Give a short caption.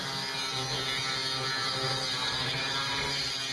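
Angle grinder with a cut-off wheel running steadily and slicing through the van's sheet-metal body panel, a continuous high-pitched cutting noise.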